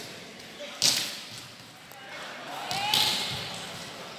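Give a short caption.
Indoor volleyball play: sharp slaps and thuds of the ball being hit and landing on a hardwood court, mixed with players' shouts and calls, echoing in a large hall.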